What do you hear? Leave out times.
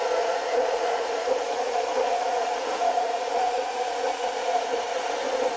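Older Milwaukee M12 brushed compact band saw with a 12–14 TPI blade, cutting through metal stock at the limit of its capacity. It runs with a steady, unchanging hum and rasp as the blade works slowly through the cut.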